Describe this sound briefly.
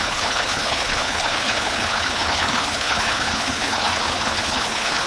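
Shallow, rocky creek running over stones: a steady, even rush of flowing water.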